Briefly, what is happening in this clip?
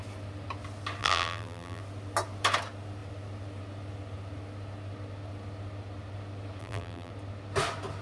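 A steady low hum, with scattered knocks and clatters of a wooden spatula against a nonstick frying pan as green beans and spinach are stirred.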